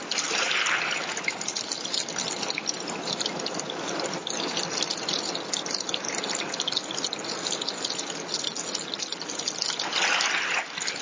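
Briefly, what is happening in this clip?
Thin trickle of water running down a rock face and splashing onto wet pebbles, a steady crackling patter of small splashes.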